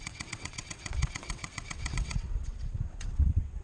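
Airsoft M4A1 electric rifle firing one full-auto burst of about two and a half seconds, roughly ten shots a second, then stopping.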